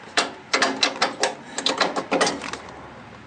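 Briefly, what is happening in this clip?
Metal clicks and clanks of a Huskee LT4200 lawn tractor's mower-deck hardware being worked loose by hand.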